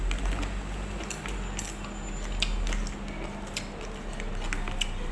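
Eating sounds: chewing, with small scattered clicks and scrapes of a spoon against a plastic bowl of green papaya salad, over a steady low hum.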